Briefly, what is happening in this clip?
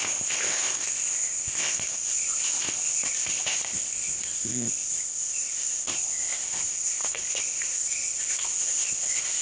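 A steady high-pitched insect drone, with scattered clicks and rustling of plants and footsteps close to the microphone.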